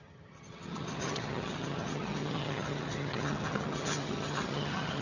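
Marker pen writing on paper: a continuous scratchy scribbling that starts about a second in.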